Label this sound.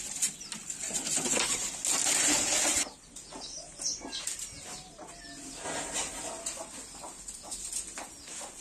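chicken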